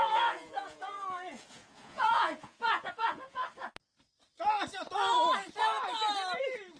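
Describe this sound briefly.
Men yelling and screaming with high, rising and falling voices and almost no words.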